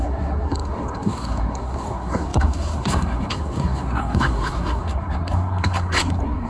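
A dog playing with a basketball: scuffs and footsteps, with two sharp knocks close together about two and a half seconds in.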